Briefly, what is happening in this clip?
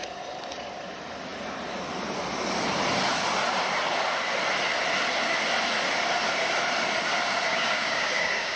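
Train noise on the main line.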